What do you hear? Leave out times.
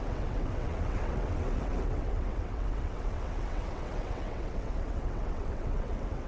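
Gulf surf washing onto a sandy beach.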